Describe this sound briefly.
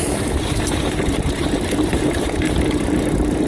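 Bicycle riding on pavement, picked up by a helmet-mounted camera.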